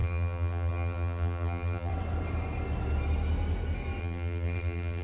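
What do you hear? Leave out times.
A train passing close by.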